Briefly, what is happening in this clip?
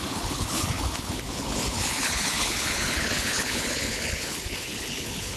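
Wind buffeting the microphone.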